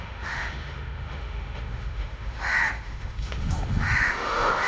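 Crows cawing in short harsh calls: one at the start, another about half a second in, one near the middle, then several in quick succession toward the end.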